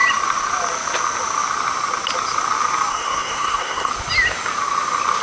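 Evening chorus of caatinga insects, a steady drone at several pitches from many callers at once. Over it come two short falling whistled calls, one at the very start and one about four seconds in, and a single sharp click a little after two seconds.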